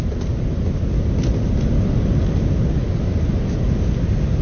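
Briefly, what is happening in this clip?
Wind buffeting the camera microphone: a loud, steady low rumble with faint voices under it.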